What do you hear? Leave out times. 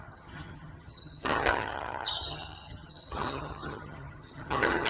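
Squash ball being struck back and forth in a rally: sharp, irregularly spaced smacks of racquet on ball and ball on the court walls, about a dozen in all, each with a short echo in the hall.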